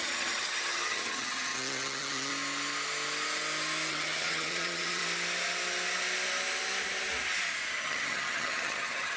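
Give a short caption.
Porsche 992 Carrera's twin-turbo flat-six running on a chassis dyno with cat bypass pipes and an ECU tune.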